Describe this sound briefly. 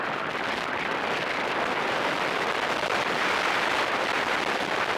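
Wind noise from the airflow over the microphone of a paraglider in flight: a steady, loud rush with no tones in it.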